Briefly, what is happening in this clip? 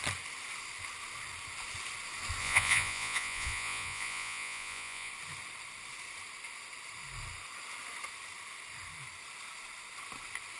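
Whitewater rapids rushing steadily around a paddled kayak, with a few sudden thumps and splashes against the boat and paddle.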